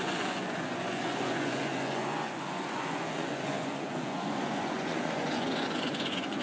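A field of 125cc micro sprint cars running together on a dirt oval, many small engines heard at once. Their pitches overlap and drift up and down as the cars rev through the turns.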